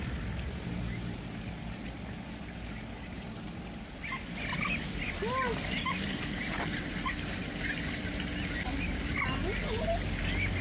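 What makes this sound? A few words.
duck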